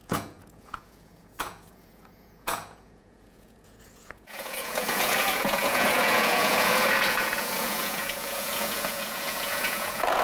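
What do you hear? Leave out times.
A few faint taps.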